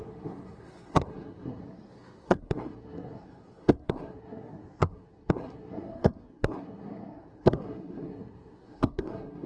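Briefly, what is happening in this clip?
A 500-gram firework cake firing.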